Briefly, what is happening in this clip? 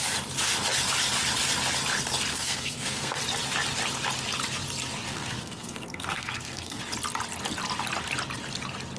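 Kitchen tap running into a sink.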